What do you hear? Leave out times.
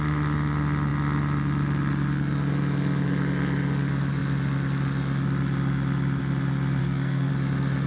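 Rotax 582 two-stroke twin engine of a 1987 Spectrum Beaver RX 550 ultralight running at high power with its propeller for a go-around takeoff and climb, a loud steady note.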